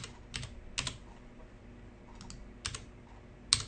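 Computer keyboard keystrokes: about six separate, irregularly spaced key presses, the sharpest one near the end.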